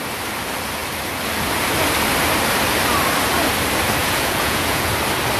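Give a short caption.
Heavy rain pouring steadily, a dense even hiss of falling water.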